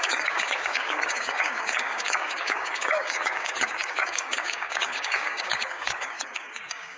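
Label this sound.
applause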